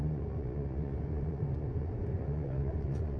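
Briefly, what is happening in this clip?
ATR 72 turboprop engine and propeller heard from inside the cabin while the aircraft taxis after landing: a loud steady drone with low humming tones.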